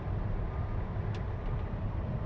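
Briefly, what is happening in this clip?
Steady low rumble of vehicles, with a few faint short clicks.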